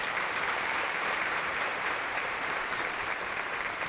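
Audience applauding: many people clapping in a loud, steady, even patter.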